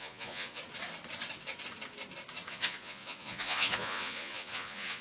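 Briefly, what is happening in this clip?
Small clicks, taps and scratching of fingers handling a buzzer and its wires on a carbon-fibre drone frame.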